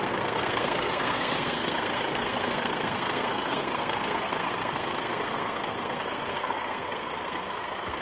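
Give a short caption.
DAF tractor unit's diesel engine running steadily at low revs while the truck manoeuvres slowly.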